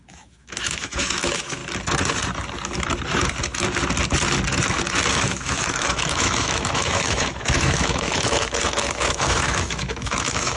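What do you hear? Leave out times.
Paper rustling and crinkling as a white paper envelope and memo pads are handled and shuffled, with many sharp crackles.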